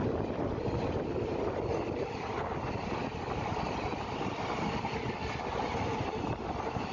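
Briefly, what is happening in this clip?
An express train hauled by a WDP4 diesel-electric locomotive passes at speed.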